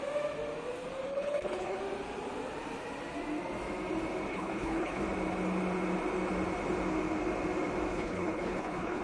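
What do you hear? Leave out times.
Madrid Metro 3000-series electric train pulling out of the station and accelerating away.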